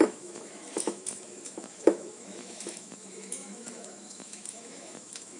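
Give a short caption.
Palm-fruit fritter batter being mixed in a steel bowl: soft, irregular clicks and scrapes against the bowl.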